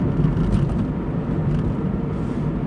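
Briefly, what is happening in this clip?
A car's engine and tyre noise, heard from inside the car as it drives at a steady pace.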